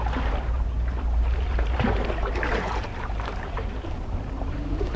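Small waves of sea water lapping at the shore's edge in irregular splashes, over a steady low rumble.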